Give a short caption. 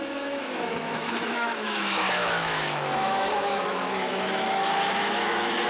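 Ferrari 512 BB LM's flat-12 racing engine under hard driving, heard without a break: its note climbs with acceleration and drops sharply several times as it changes gear and sweeps past.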